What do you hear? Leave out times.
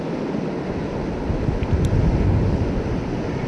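Steady rush of river water spilling over a low-head dam.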